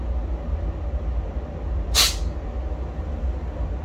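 Mason jar lid loosened to burp the jar: a short hiss of built-up gas escaping, about two seconds in, lasting under half a second.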